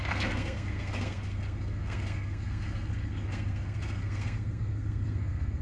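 A steady low mechanical hum, like an engine running nearby, with a few brief soft rustles as a hill myna moves about its wire cage.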